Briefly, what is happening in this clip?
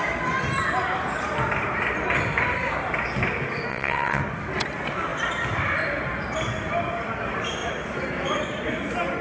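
A basketball being dribbled and bounced on a hardwood gym floor during live play, over the constant chatter and shouts of spectators in a large gym.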